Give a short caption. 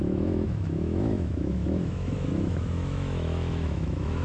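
A motor vehicle engine running and revving up and down several times, its pitch rising and falling again and again.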